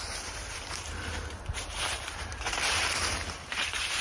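Footsteps on dry fallen bamboo leaves, rustling and crackling underfoot, loudest about three seconds in.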